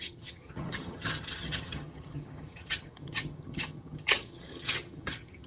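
A matchbox handled with a series of short dry clicks and scrapes, then a wooden match struck on the box and flaring alight to relight a pipe; the sharpest scrape comes about three-quarters of the way in.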